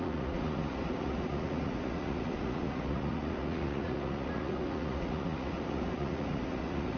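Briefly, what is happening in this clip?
Fish-noodle production machinery running with a steady mechanical hum and whir, several steady low tones over an even noise.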